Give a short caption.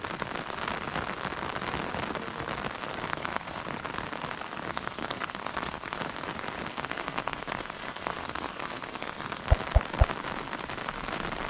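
Steady rain falling.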